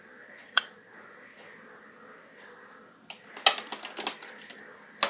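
Scattered sharp clicks and light knocks of small plastic and metal parts being handled: a USB Wi-Fi dongle pushed into a Raspberry Pi 2 board's USB port and the board turned over in the hand. There is one click about half a second in and a cluster of them a little before three and a half seconds in.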